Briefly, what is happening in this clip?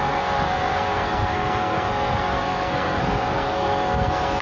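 Train approaching, hauled by BR Standard Class 7 'Britannia' Pacific steam locomotive 70013 Oliver Cromwell with Class 47 diesel 47 500 attached: a steady running drone with several held tones over a low rumble.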